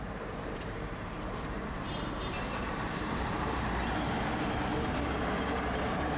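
Road traffic with a heavy tanker truck's engine passing along the street, growing louder about halfway through and staying loud.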